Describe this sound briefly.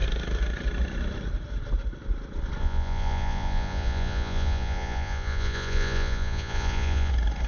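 Yard go-kart engine running hard under the rider, its note rising and falling with the throttle through the corners of a dirt track, over a heavy steady rumble.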